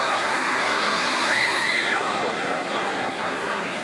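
A classic Ford Thunderbird pulling away, heard as a loud rush of noise that swells in the first half, mixed with people's voices and one high rising-and-falling call about one and a half seconds in.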